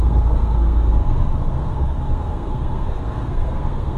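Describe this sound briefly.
Steady engine and road noise inside the cab of a large vehicle driving on wet asphalt, with a faint hum and tyre hiss.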